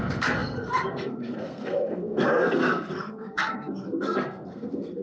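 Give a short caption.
Domestic pigeons cooing, with several sharp knocks or claps scattered among the calls.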